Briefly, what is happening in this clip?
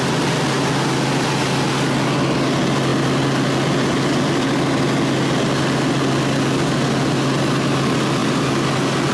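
Helicopter engine and rotor noise heard from inside the cabin in flight: a loud, steady drone with a strong low hum.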